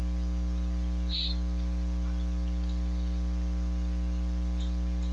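Steady electrical mains hum on the recording, a low buzz with many even overtones and no change in level.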